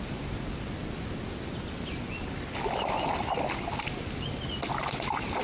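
A hooked bass splashing and thrashing at the pond's surface. It comes in two bouts of irregular splashes, about two and a half seconds in and again about four and a half seconds in.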